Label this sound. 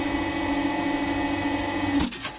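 hydraulic press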